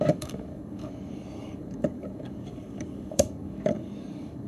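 Plastic Lego pieces clicking as they are handled and pressed onto the model: a few sharp, scattered clicks, the loudest about two-thirds of the way through.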